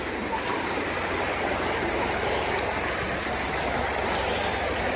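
Mountain stream running over rocks, a steady rushing of water.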